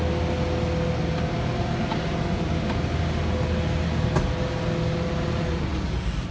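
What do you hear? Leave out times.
Machinery of the standing Amtrak Empire Builder train humming with a steady low rumble.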